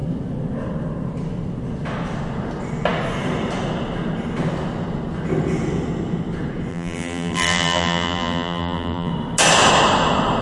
Construction fence, East End Calgary
contact mic on a construction fence in the East End district of Calgary which is facing rapid development
AB, Canada, 21 April 2010, ~05:00